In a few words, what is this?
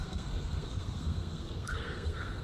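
crow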